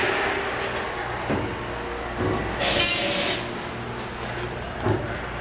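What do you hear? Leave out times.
Dover hydraulic elevator car running, with a steady low hum and scattered clicks and knocks from the cab.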